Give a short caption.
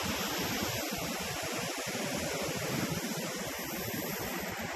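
Steady rush of wind over the 360 camera's microphones during wingsuit flight, an even noise with no change in level.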